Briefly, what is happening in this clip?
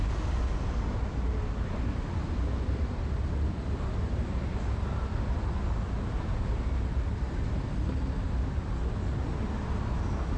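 Escalator running steadily as it carries the rider up, a constant low rumble with a faint steady whine.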